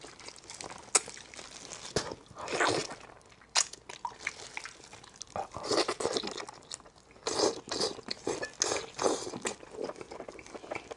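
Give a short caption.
Close-miked eating of spicy braised anglerfish: wet chewing and lip smacking with many short, crisp crunches at an irregular pace. The wet sounds of gloved hands tearing the saucy fish apart come through between bites.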